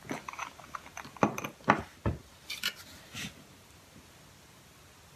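Small clicks and knocks from opening and handling a glass nail polish bottle, about eight in the first three and a half seconds, one of them a duller knock just past two seconds.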